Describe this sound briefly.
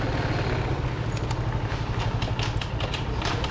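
Motorcycle engine running steadily with a fine, rapid low pulsing, and scattered light clicks and rattles over it.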